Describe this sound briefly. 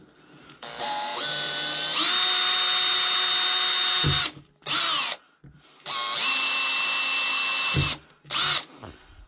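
Makita cordless drill running in short trigger bursts, a thin bit drilling small holes through a plastic bottle cap. Its motor whine comes in about five longer runs with brief blips between, pitch rising as the trigger is squeezed and falling away as it is released.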